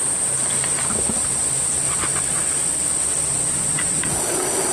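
Steady high-pitched insect chorus, crickets or similar, with a few faint ticks.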